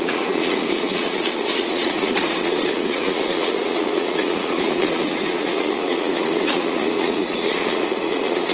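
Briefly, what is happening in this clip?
Loaded and empty Koki container flatcars of a freight train rolling past in a steady rumble, with faint clicks from the wheels.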